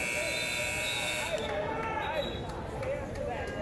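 Gym scoreboard buzzer sounding once for about a second and a half over shouting from coaches and crowd, typical of the signal ending a wrestling period.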